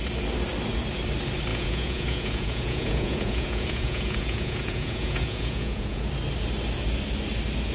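Flux-cored arc welding on thin steel: the wire-fed arc crackles steadily, then stops about five and a half seconds in. Steady factory noise carries on after the arc stops.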